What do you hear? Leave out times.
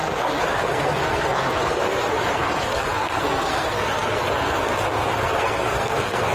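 River water flowing steadily over a low wall of piled river stones just below the surface.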